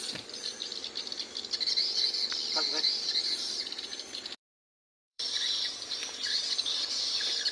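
Dense, steady high-pitched chorus of insects, dropping out completely for under a second a little past the middle.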